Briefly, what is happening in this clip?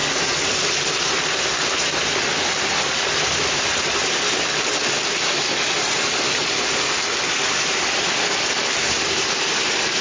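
Potato slices frying in oil in a large pan: a steady, soft sizzle. It hardly sizzles because the slices were dried before going in and hold almost no water.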